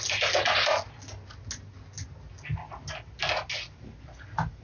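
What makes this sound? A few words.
cat claws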